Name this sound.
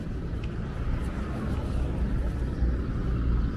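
car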